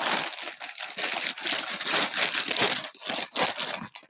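Clear plastic bag crinkling and rustling in irregular handfuls as a jersey is handled in it.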